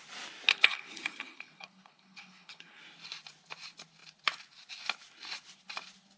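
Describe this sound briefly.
Hands working on the timing-chain end of a BMW N62 V8: scattered light metallic clicks and taps as parts and a hand tool are handled and fitted, with bursts of rustling.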